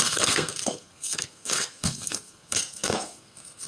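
Tarot cards being handled and drawn from the deck: a quick run of light clicks and taps, then single papery taps about a third of a second apart.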